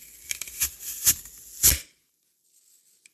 Sound effects > Objects / House appliances
FOODCook-Samsung Galaxy Smartphone, CU Apple Slicer, Slice Apples Nicholas Judy TDC
An apple slicer slicing an apples.